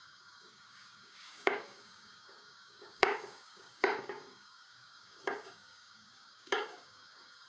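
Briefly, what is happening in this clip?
Kitchen knife slicing button mushrooms on a wooden cutting board.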